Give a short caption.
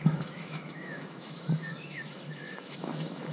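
Small birds chirping and singing, with scattered footsteps and knocks from someone moving about.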